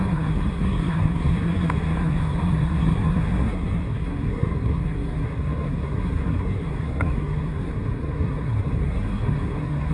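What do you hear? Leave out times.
Yamaha MT-07's parallel-twin engine with wind rush while riding at speed.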